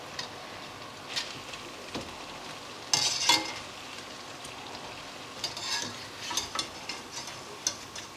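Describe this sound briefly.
Medu vadas deep-frying in hot oil: a steady sizzle, with a metal wire skimmer clinking and scraping against the pan and a few louder clatters.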